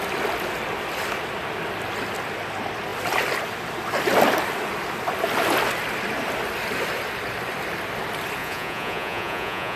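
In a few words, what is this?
ambient noise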